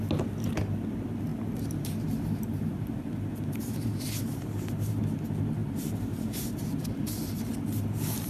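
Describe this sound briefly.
A glue stick rubbing over a torn paper scrap and fingers pressing and smoothing paper strips onto a notebook page: short scratchy, rustling strokes.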